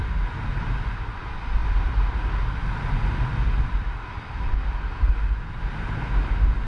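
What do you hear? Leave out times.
Wind buffeting the microphone of a camera carried at speed down a ski slope, a low rumble that surges and eases, over the steady hiss of skis running on packed snow.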